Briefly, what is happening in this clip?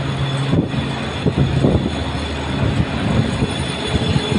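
Tunnel construction machinery running, a loud steady mechanical drone with a constant low hum, heard inside the rail tunnel, with a dense irregular crackle over it.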